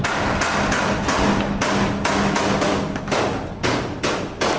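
A rapid run of sharp knocks, about two or three a second, each dying away quickly.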